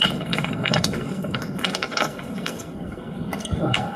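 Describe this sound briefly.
Loose wall stones clacking and knocking together as they are picked through and handled, in irregular sharp clicks.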